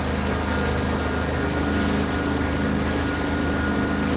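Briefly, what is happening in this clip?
Carpet-cleaning extraction machine running, a steady engine-and-vacuum drone: a low hum with a thin constant whine above it and brief hissing surges now and then.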